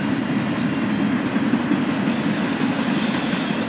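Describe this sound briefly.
Cars of a BNSF intermodal freight train rolling past, with a steady rumble of steel wheels on rail.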